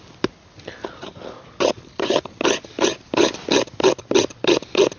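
Rhythmic rasping strokes of a blade on wood, about three a second, starting about two seconds in: wood being worked for tinder.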